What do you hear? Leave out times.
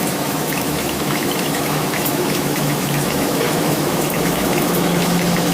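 A cat lapping water from a thin trickle running out of a bathroom tap: faint, irregular wet clicks of its tongue and drips, over a faint low hum.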